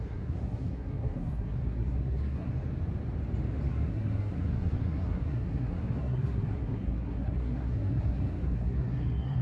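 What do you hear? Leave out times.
City street ambience of road traffic running steadily alongside.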